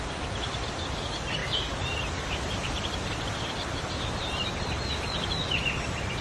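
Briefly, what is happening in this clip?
Outdoor grassland ambience: a steady noisy hiss with scattered short songbird chirps and trills throughout.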